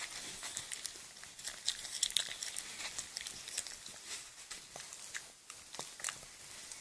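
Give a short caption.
A toothless Cavalier King Charles spaniel gumming and chewing a dental chew stick, giving irregular soft clicks and crunches.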